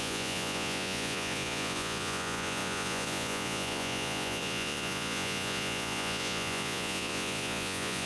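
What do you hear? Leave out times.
Yamaha XMAX 300 scooter cruising at road speed, heard from the rider's seat: a steady rush of wind and road noise with a faint engine whine that drifts slowly up and down in pitch.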